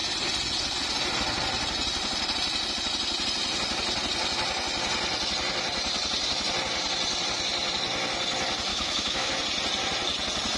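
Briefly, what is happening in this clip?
Engine-driven homemade circular saw bench running steadily, its blade ripping lengthwise through a log.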